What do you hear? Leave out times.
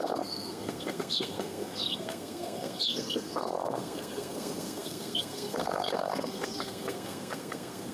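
Chicken chicks peeping in short high chirps beside a dust-bathing hen.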